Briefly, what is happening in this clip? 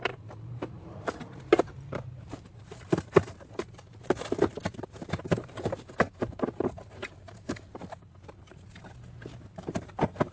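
Irregular clicks and knocks of metal tools and parts being handled in a truck's engine bay.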